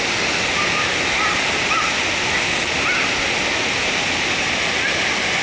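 Steady outdoor background noise, an even hiss, with a few faint, short bird chirps scattered through it.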